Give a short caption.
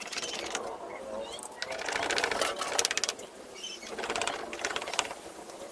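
Cloth rags rubbing back and forth over a plywood door panel and its wooden frame, in swelling strokes, with bursts of fast clicking.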